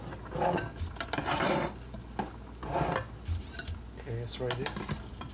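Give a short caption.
Metal tongs stirring and lifting ramen noodles in a saucepan of boiling water, scraping and clinking against the pan in several separate bursts.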